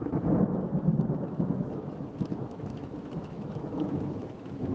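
Thunder from close lightning rumbling and rolling, loudest about a second in, then easing and swelling again near the end, with rain falling throughout.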